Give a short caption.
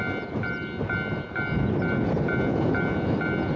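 Level-crossing warning bell ringing in even, repeating dings while a JR West limited-express electric train approaches and passes at speed.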